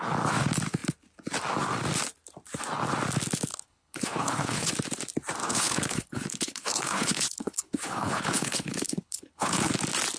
When the temperature was many days under the zero and the snow fell quite a few days ago, this clip is interesting because it combines the sound of snow and ice beneath it. Nice snow and crispy ice recordings!
Zoom H4n PRO
Internal Mics